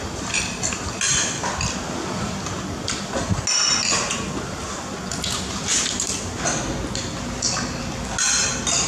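Metal spoons clinking and scraping against ceramic bowls and plates while people eat, in irregular sharp clinks, the loudest a little under four seconds in.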